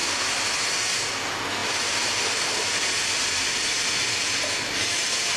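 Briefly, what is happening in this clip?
Steady, loud hissing machinery noise from a steel-beam processing line.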